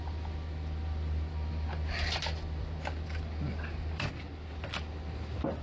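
Metal clicks and clacks from hands fitting a new chain onto the bar of a Salem Master 6220G chainsaw and handling a scrench. A soft rattle comes about one and a half seconds in, then a few sharp separate knocks, the loudest at the very end.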